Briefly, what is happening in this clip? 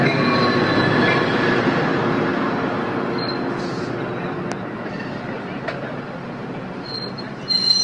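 Metra diesel commuter train with bilevel stainless-steel cars rolling past close by, the rumble fading as it slows.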